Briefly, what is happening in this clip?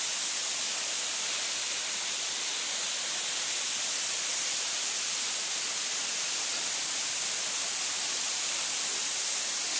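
Waterfall's falling water rushing as a steady, even hiss.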